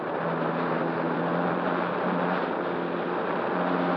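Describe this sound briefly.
Motor and propeller of a radio-controlled ASW 28 model glider under power, a low hum that cuts out and returns several times, under a steady rush of wind over the model's onboard camera.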